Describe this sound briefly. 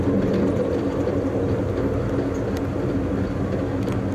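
Amtrak Coast Starlight passenger train running at speed, heard from the rear of the train: a steady rumble of wheels on the rails under a steady droning hum, with faint scattered clicks.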